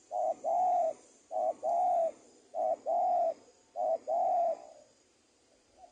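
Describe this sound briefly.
Spotted dove cooing.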